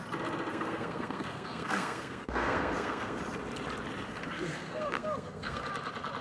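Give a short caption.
Indistinct shouting voices over a dense, rough wash of outdoor noise.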